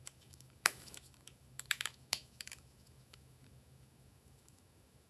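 A handful of sharp plastic clicks and taps as a plastic spatula knocks and scrapes against a small plastic cosmetic jar, the loudest about half a second in with a short scratch after it and a quick cluster of ticks a second later.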